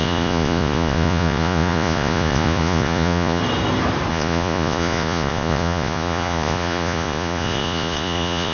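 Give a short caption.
Steady road traffic noise.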